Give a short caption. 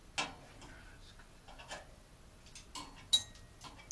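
Scattered small clicks and knocks of hand work on a metal ceiling light fixture, about four of them plainly heard.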